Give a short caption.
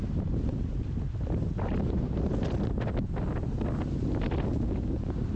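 Steady wind buffeting on a mountain bike's camera microphone while riding, with the bike's tyres rumbling over a dirt and leaf-covered trail.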